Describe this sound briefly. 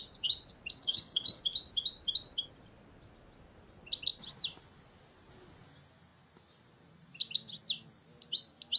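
European goldfinch singing.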